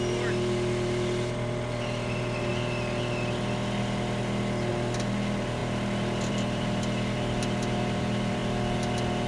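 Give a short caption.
John Deere 316GR skid steer's diesel engine running steadily, heard from inside the open cab, its pitch shifting slightly a few times as the machine is driven.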